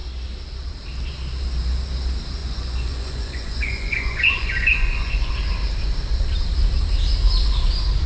Birdsong, Sony PCM D50 + Soundman OKM II
北投區, 台北市 (Taipei City), 中華民國, June 2012